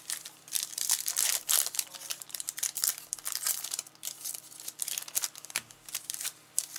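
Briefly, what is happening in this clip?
Plastic wrapping on sports trading card packs and boxes crinkling and tearing in irregular bursts as it is opened by hand.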